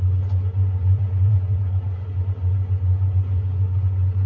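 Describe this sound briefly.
Siemens iQ700 front-loading washing machine spinning its drum in the intermediate spin between rinses, a steady low hum.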